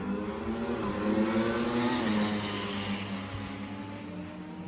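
Racing motorcycle passing by at speed. Its engine note swells to a peak about one and a half seconds in, then drops in pitch and fades as it moves away.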